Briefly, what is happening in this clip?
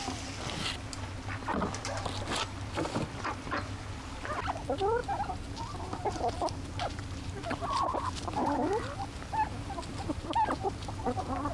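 Domestic hens clucking, a scattered run of short calls.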